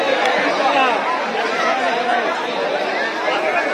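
Crowd chatter: many people talking at once in a large audience, a steady babble of overlapping voices.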